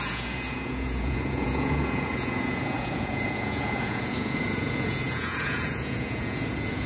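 R68 New York subway train running along elevated steel track as it moves out, a steady rumble with a thin, steady high tone.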